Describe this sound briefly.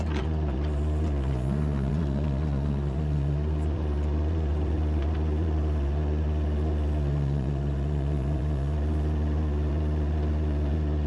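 Mini excavator engine running steadily under work.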